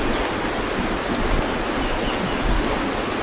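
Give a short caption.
Steady rushing noise.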